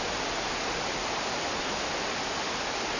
Rheinfall, Schweiz - Wasserfall
4 Kanalaufname und gemixt auf Stereo.